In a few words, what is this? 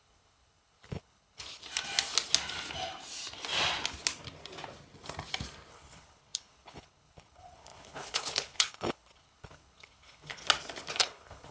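paper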